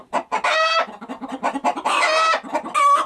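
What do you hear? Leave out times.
A flock of chickens clucking, with many short calls overlapping one another and hardly a break.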